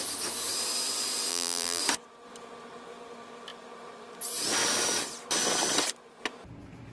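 Hercules power drill boring through 1½-inch PVC pipe held in a vise: one steady run of about two and a half seconds, then a second, shorter run about four seconds in, broken by a brief stop.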